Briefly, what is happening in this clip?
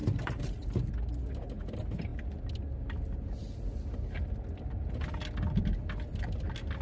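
Minivan driving slowly over a rutted dirt road, heard from inside the cabin.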